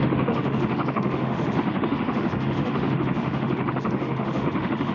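Helicopter running nearby, a steady, rapid rotor chop with engine noise.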